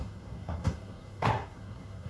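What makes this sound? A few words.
boiling water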